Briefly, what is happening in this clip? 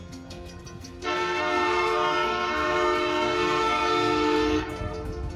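An approaching train sounds its horn.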